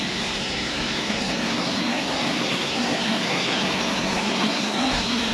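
Steady rush of flowing water over rocks.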